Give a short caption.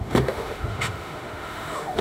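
Clicks.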